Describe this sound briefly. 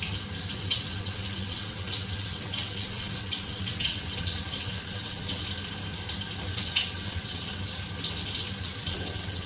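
Shower water running steadily onto tile, a constant hiss with scattered small splashing ticks.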